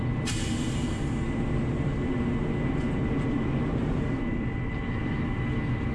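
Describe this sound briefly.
Kenworth T800 dump truck's diesel engine running steadily under way, heard from inside the cab, with a thin steady whine over the drone.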